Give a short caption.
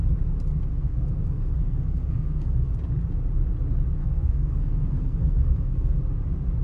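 A car's engine and tyres running at low speed, heard from inside the cabin as a steady low rumble, with a few faint ticks.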